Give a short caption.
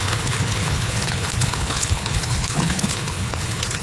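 Meat, potatoes and carrots sizzling in a roasting pan on a barbecue grill: a steady crackling hiss with scattered pops and spits over a low rumble.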